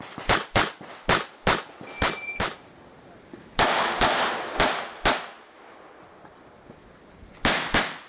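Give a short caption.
CZ 75 SP-01 Shadow pistol fired in rapid strings of shots, mostly quick pairs, with a few short pauses between strings.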